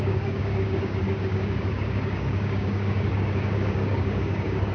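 Steady low machine hum, unchanging, with a few held tones in it.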